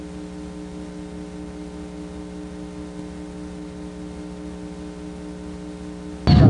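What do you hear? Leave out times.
Steady electrical mains hum, a stack of even tones, from a VCR playing the blank lead-in of a VHS tape.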